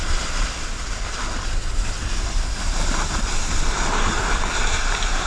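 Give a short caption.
Snowboard sliding down packed snow.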